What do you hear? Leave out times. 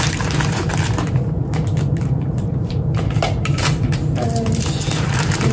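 Rustling and crinkling of bags and items being handled while packing, with scattered light clicks, over a steady low hum.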